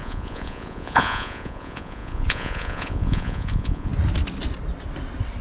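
Hiking footsteps on a steep, rocky dirt trail: boots scuffing and knocking on loose stones at an uneven pace, over a low rumble on the microphone. The sharpest knock comes a little under one and a half seconds in.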